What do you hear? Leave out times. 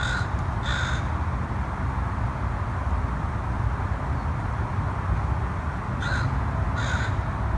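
A steady breeze hiss over a low rumble, as a bird calls in short notes.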